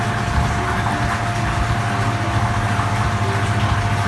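A steady low hum with a thin, constant whine above it, unchanging throughout.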